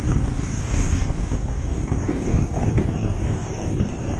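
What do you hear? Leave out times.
On-board motorcycle engine running while riding a rough, puddled dirt track, its rumble easing and picking up with the throttle, with wind noise on the microphone.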